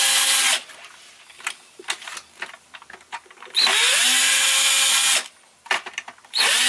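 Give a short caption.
Cordless drill-driver backing screws out of the RC car's plastic body shell.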